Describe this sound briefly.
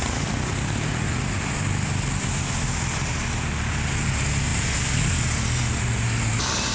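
Street traffic.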